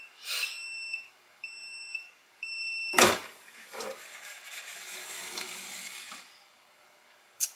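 Heat press timer beeping three times as the 60-second press at 385 degrees ends: one long beep, then two short ones. About three seconds in, the auto-open platen pops up with a loud clunk, followed by a softer rushing noise and a sharp click near the end.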